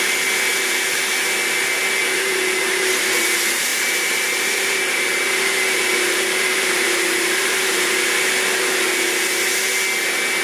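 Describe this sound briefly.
Wet-extraction vacuum running.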